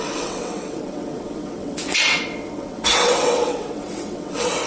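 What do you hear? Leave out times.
A man breathing hard through a set of barbell bench presses.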